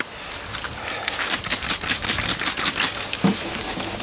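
Wet 1000-grit sandpaper on a hand block scrubbing back and forth over the painted steel body panel of a 1983 VW Westfalia: a fast run of short, scratchy strokes that starts about a second in.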